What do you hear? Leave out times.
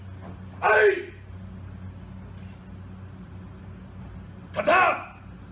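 Solo karate kata (Naihanchi shodan) performed on gym mats: sharp snaps and cracks of the cotton gi and body as techniques are thrown.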